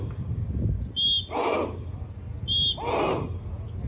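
A drill whistle blown in short blasts, each answered about half a second later by a large group of martial-arts trainees shouting in unison, in a steady cycle about every one and a half seconds: a shout right at the start, then two whistle-and-shout pairs.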